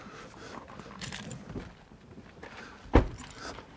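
Pickup truck's rear cab door slammed shut with one loud thud a little after three seconds in, preceded by soft rustling and faint jingling.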